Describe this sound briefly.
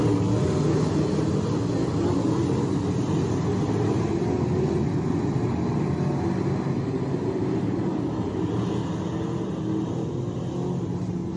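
A pack of dirt-track modified race cars racing on a dirt oval: a loud, steady din of many engines running together.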